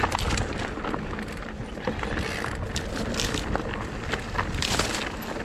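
Lapierre GLP2 electric enduro mountain bike ridden down a rough single-track: tyres grinding over dirt and stones, with irregular clicks and knocks from the bike rattling over bumps. Wind buffets the microphone with a steady low rumble.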